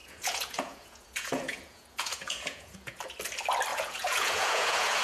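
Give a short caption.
Wet papermaking fibre beaten with wooden sticks on a stone counter.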